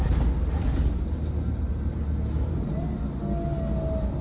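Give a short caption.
Mercedes-Benz O500LE city bus heard from inside the cabin while driving: a steady diesel engine drone and road rumble, with rising whines as the bus accelerates.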